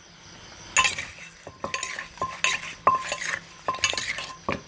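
Wooden pestle and metal spoon working a papaya salad in a clay mortar: after about a second, a busy run of clinks, scrapes and knocks against the mortar, with two heavier thuds near the end.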